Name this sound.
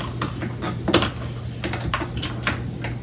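vacuum cleaner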